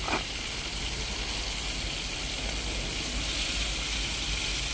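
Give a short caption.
Food slices sizzling in a wok-style pan over a wood campfire.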